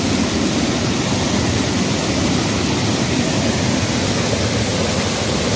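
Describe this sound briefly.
Waterfall cascade heard from close by: water pouring over a broad rock ledge and churning in the pool below, a loud, steady rush.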